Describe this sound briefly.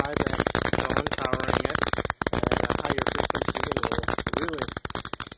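High-voltage arc at the output wire of a Cockcroft-Walton voltage multiplier driven by a neon sign transformer, buzzing and crackling steadily.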